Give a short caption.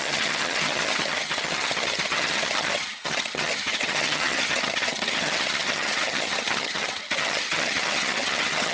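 A long string of firecrackers going off on the pavement.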